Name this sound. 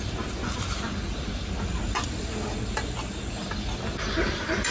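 cutlery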